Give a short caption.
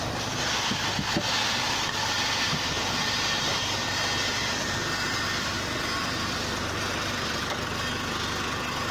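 Small clay brick extruder machine running steadily, with a single sharp knock late on.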